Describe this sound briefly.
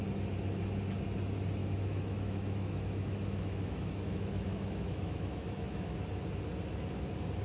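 Scania P94 truck's diesel engine running steadily, driving the hydraulics of its Fassi F380 loader crane during a lift.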